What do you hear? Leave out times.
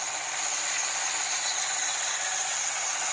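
Sawmill band saw running and ripping lengthwise through a log: a loud, steady whine with a bright high hiss.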